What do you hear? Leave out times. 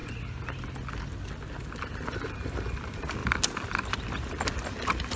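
Baby stroller pushed along a rough asphalt street with footsteps.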